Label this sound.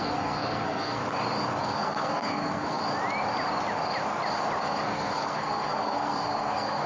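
insects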